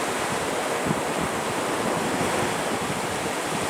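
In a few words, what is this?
ocean surf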